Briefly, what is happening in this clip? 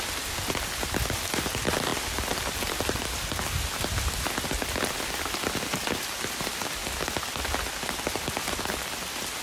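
Heavy rain falling on an umbrella: a dense, fast, unbroken patter of drops hitting the taut fabric. A low rumble comes and goes underneath.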